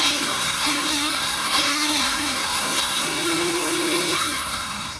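Small personal blender's motor running under load as it grinds chunks of órgano cactus, its pitch dipping now and then. Near the end the motor winds down and stops.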